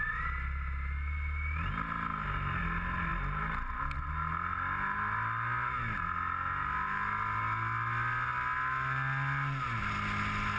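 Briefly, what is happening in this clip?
Motorcycle engine pulling away from a stop.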